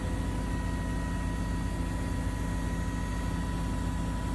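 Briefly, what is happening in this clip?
Helicopter engine and rotor running steadily in flight, heard from inside the cabin: a loud low drone with a steady high whine over it.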